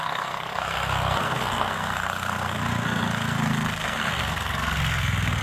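Forestry mulcher running hard: the diesel engine works under load while the carbide-toothed mulching drum spins at speed, with a steady grinding rush over the engine note. The engine note swells and eases several times, about a second or two each.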